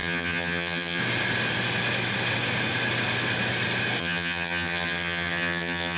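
Royal Master TG 12x4 centerless grinder running idle, with its grinding and regulating wheels turning and its hydraulic unit's motor and pump running: a steady, even hum that does not change.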